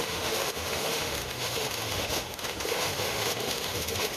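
Dry pasta poured from a plastic packet into a pot of boiling broth: pasta rattling and the packet crinkling over the bubbling boil, with a steady low hum underneath.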